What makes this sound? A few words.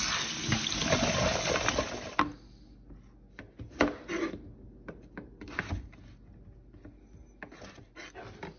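kitchen tap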